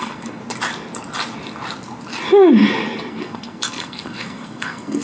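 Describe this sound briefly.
Close-up chewing and crunching of spicy tortilla chip pieces, with wet mouth and lip smacking in many small crackles.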